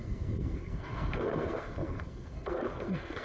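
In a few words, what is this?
fish splashing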